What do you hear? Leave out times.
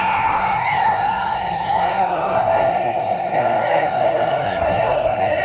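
Outdoor warning siren sounding two tones together, both falling slowly and steadily in pitch as it winds down.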